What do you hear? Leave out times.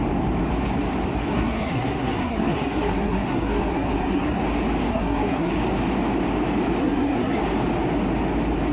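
Inside a SEPTA Broad Street Line subway car running between stations: steady rumble and rail noise of the wheels on the track, with a few faint clicks.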